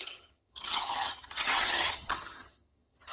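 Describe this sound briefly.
Plastic beads and sequins rattling and pouring out of a plastic toy container onto slime.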